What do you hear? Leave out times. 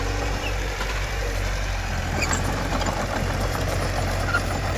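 Heavy diesel earthmoving machine engine running steadily with a low drone, with a few short light clanks now and then.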